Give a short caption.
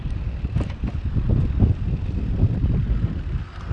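Riding over a rough dirt trail: a loud, uneven low rumble broken by many short knocks and jolts.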